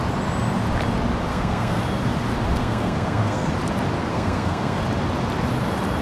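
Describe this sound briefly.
Steady city street traffic noise: vehicles passing and running, with a low engine hum under an even wash of road noise.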